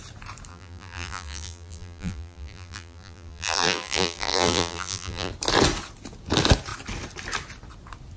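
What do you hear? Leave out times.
Plastic piping bags of slime crinkling and crackling as they are handled and squeezed, in several separate bursts.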